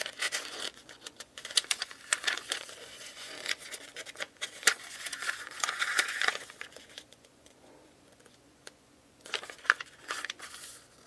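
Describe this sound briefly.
Pages of a paper instruction booklet being turned and handled, rustling and crinkling with many small clicks.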